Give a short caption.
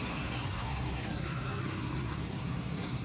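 A steady low motor hum.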